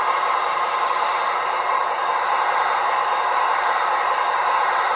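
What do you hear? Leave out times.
Simulated gas turbine locomotive sound from a LokSound V4 decoder, played through an HO-scale model's small speaker: a steady hissing rush with a thin high whine, unchanging throughout.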